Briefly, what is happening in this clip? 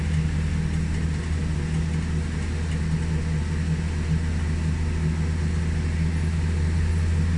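Tram engine running with a steady low hum, heard from on board.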